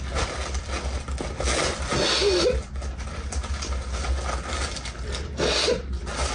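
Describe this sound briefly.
Plastic wrapping crinkling and rustling as it is handled.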